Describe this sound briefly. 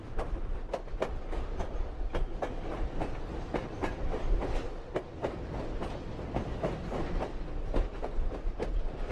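Lehigh Gorge Scenic Railway passenger coach rolling along the track, its wheels clacking irregularly over rail joints above a steady low rumble.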